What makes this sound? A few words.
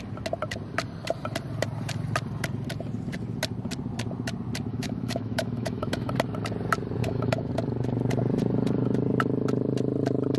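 mortar and pestle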